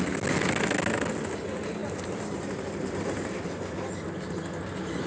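Interior ride noise of a Neoplan AN460 articulated bus under way, heard from the passenger cabin: a steady mix of engine, road and body rattle, somewhat louder in the first second or so.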